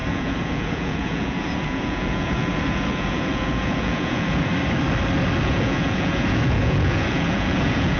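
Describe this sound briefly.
Motorcycle underway, with heavy wind and road noise over the engine.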